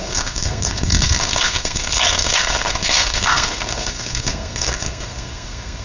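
Foil trading-card pack wrapper being torn open and crinkled by hand: a run of crackly rips and rustles that dies away about four and a half seconds in.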